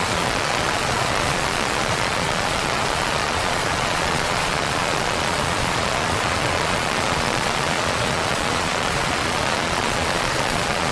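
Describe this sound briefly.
Steady rain, a constant even hiss with no separate drops or thunder standing out.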